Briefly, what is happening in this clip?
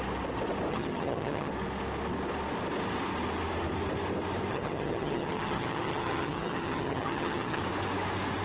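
Excavator's diesel engine running loud and rough.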